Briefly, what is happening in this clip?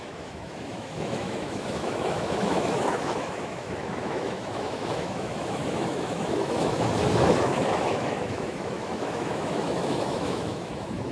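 Sea surf breaking and washing in strong wind, with wind buffeting the microphone.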